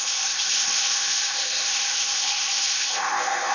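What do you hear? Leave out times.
Water running hard from a newly installed kitchen faucet into a stainless steel sink, the splash changing as gloved hands work at the spout. A steady tone fades in and out through the rush.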